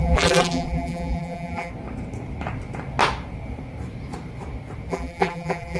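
Tweezers and a small screwdriver clicking and tapping against the parts of an opened smartwatch during disassembly. A louder clatter comes about half a second in, a sharp click a few seconds later, then a few faint ticks, over a faint steady hum.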